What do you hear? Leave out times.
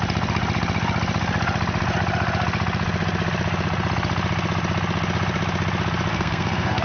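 Single-cylinder horizontal diesel engine of a two-wheel hand tractor running steadily under load, pulling the tractor's cage wheels and levelling board through a flooded rice paddy.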